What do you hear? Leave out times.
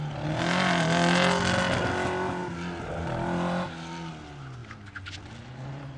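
Series 1 Lotus Seven's engine revving up and falling back again and again as it is driven hard round an autocross course.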